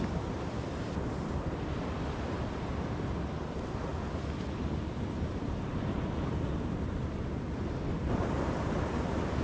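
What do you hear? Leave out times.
Loud, steady wind noise buffeting the microphone over ocean surf breaking on the beach, shifting abruptly in strength a few times.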